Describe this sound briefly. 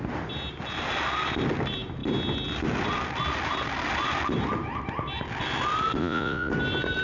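Fireworks going off: repeated sharp bangs and crackling.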